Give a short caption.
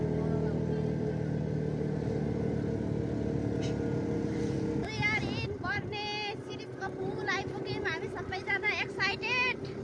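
Auto-rickshaw engine running steadily.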